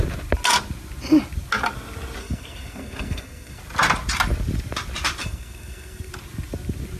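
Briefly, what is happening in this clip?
Scattered clicks and knocks with low rumbling as a handheld phone camera is moved about and things on a table are handled.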